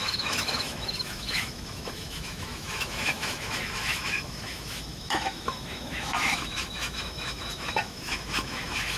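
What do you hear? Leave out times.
Continuous rubbing and scraping of hands working rice-flour dough, with scattered clicks. A high, rapidly repeated chirping comes and goes in the background.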